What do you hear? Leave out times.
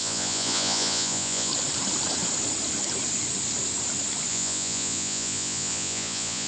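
Steady rushing of waterfall water pouring over rocks into a pool.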